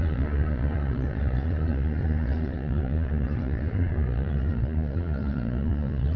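Steady low outdoor rumble with a faint steady hum that stops near the end.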